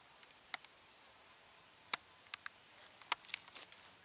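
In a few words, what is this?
dry leaves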